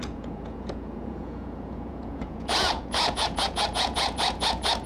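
Milwaukee cordless drill-driver driving a screw into an RC truck's rear wing mount. After a couple of seconds of faint handling ticks it runs briefly, then goes on in a rapid train of short pulses, about five or six a second.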